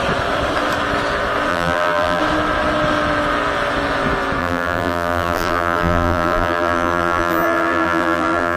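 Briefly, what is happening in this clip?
Road traffic noise from passing vehicles.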